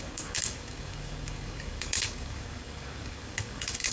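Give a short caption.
Small flush-cut sprue cutters snipping grey plastic model parts off their sprue: sharp clicks in irregular clusters.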